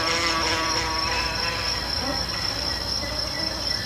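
A wasp's wings buzzing close by, strongest in the first second or so, over a steady high-pitched insect trill. A brief rising whistle comes near the end.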